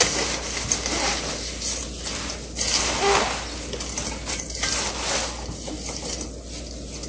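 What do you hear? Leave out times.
Gloved hands tossing and pressing cut fruit with coarse raw cane sugar in a stainless steel bowl, working the sugar in so that it dissolves: irregular, fairly quiet rustling and gritty scraping with the odd soft knock.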